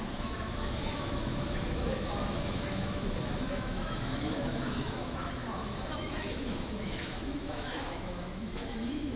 彰化車站, Taiwan - To the station platform
walking in the Station, From the station hall to the platform
31 January 2017, 19:18